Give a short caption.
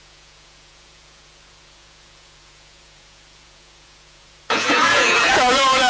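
Steady electrical hum with faint hiss from the chamber's microphone sound system while no one speaks. It is level throughout and cuts in and out abruptly at the edges of the speech.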